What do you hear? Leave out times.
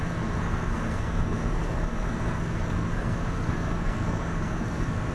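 Steady engine and tyre noise of a road vehicle cruising at speed, heard from inside: a low, even hum and road rumble throughout.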